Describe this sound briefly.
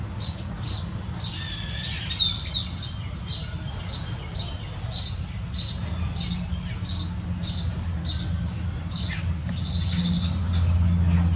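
Baya weavers chirping.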